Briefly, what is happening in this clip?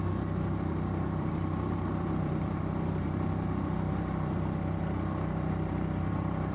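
Kohler SH265 6.5 HP single-cylinder small engine, pull-started on the recoil starter.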